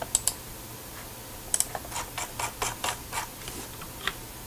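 Light, irregular clicks from working a computer at a desk: two near the start, then a quick run of about a dozen between about two and four and a half seconds in, over a steady low hum.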